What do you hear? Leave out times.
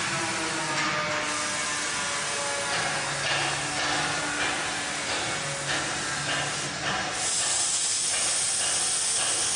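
Fiber laser cutter working 10 mm carbon steel.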